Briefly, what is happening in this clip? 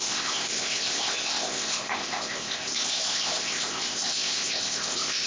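Raw milk pouring in a steady stream from a large glass jar through gauze into a stainless steel cheese vat, as it is strained to catch any debris. The splashing pour runs steadily throughout.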